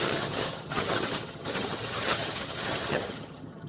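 Rustling with several light knocks as a pump bottle of hand soap and other shopping items are handled, dying down in the last second.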